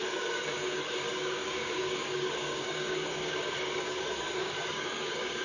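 Handheld hair dryer running steadily, a continuous rush of air with a faint steady motor whine, as it is played over short hair.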